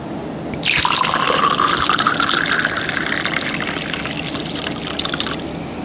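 A clear drink poured into a glass tumbler, the liquid bubbling up as it fills. The pour starts about half a second in, its pitch rises as the glass fills, and it stops about five and a half seconds in.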